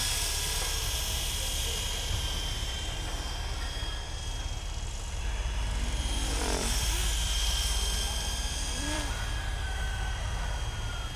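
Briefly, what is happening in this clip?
Electric motor and rotor blades of an eSky Honeybee FP V2 model helicopter fitted with SuperBlades XP, in flight.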